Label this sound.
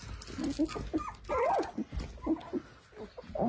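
puppy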